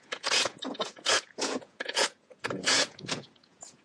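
Short, irregular scraping and rasping strokes, several a second, as the reed cage is worked loose and pulled out of the intake of an IAME KA100 two-stroke kart engine, rubbing against the aluminium crankcase. A couple of sharp clicks near the end.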